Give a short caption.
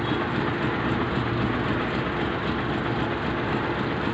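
Steady rumble of vehicle engines and road traffic, even in level throughout, with no distinct knocks or clicks standing out.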